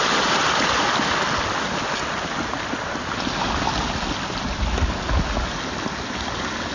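Flash-flood front with a debris plug of sticks, branches and pine cones advancing down a dry desert wash: a steady rushing of muddy water that slowly fades. A brief low buffet of wind on the microphone about five seconds in.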